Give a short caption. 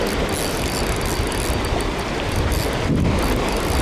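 A spinning reel's mechanism ticking under load as a large sea bass fights on the line.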